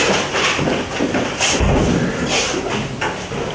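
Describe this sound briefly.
A room door being handled and opened among scattered footsteps and small knocks.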